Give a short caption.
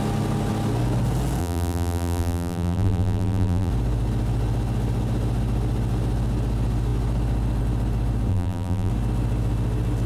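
A light aircraft's engine and propeller droning steadily, heard from inside the cockpit.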